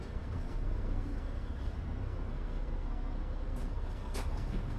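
Alexander Dennis Enviro 500 double-decker bus with its Mercedes-Benz OM936 diesel engine running at a low, steady rumble, with a couple of sharp clicks about four seconds in.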